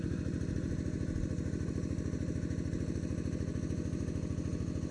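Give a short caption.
Small engine running steadily at a constant speed, the engine of the water pump that drains the pond.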